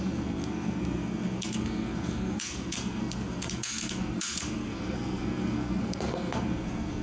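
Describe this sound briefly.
Sharp metallic clicks and clacks, singly and in quick pairs, from the slide and hammer mechanism of an HG-123 gas airsoft pistol being worked by hand. The pistol fails to hold its piston back, so it does not fire.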